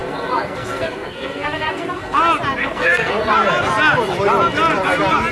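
Several children's voices calling and chattering at once, overlapping, with no single voice carrying through.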